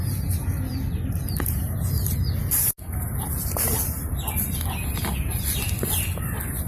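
Digging by hand in a mound of earth: a few short knocks and scrapes of a small hoe and hands working the soil, over a steady low background rumble, with birds calling.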